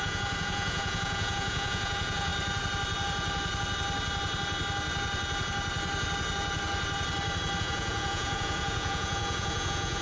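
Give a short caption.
Helicopter in flight heard from inside the cabin: a steady, loud rotor and engine noise with a layered, high whine of gearbox tones.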